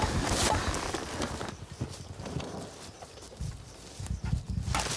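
Footsteps through tall grass, with rustling of soldiers' gear, as uneven thuds. There is a sharp click about half a second in.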